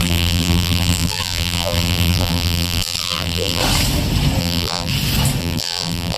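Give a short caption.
A metal ladle scrapes and knocks irregularly against an aluminium wok as squid and bok choy are stirred in a shallow sauce. A steady sizzle runs underneath.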